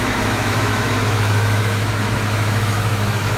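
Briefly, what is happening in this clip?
Tractor engine running steadily while pulling a hay mower through ryegrass, a constant low drone that barely changes.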